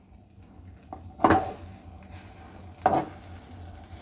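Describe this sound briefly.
Sharp clinks and knocks of a metal spatula against a nonstick frying pan and of ceramic plates being handled.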